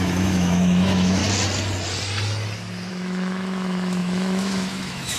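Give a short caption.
Joint Light Tactical Vehicle's V8 turbodiesel engine running as it drives over rough gravel, with tire and gravel noise.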